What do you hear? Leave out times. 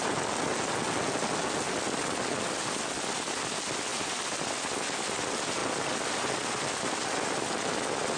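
Heavy downpour of rain, a steady hiss of hard rainfall.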